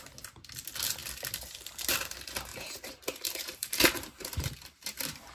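Trading card pack wrapper crinkling and tearing in irregular rustles as it is handled and opened.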